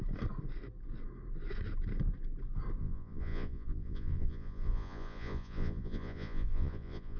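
Small boat at sea: a steady low rumble with frequent knocks and thumps throughout.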